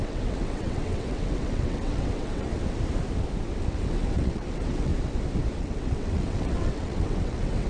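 Steady rushing noise of Niagara Falls' water, with wind buffeting the microphone.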